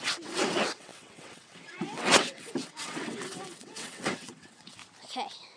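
Scattered bits of children's voices, with one sharp knock about two seconds in.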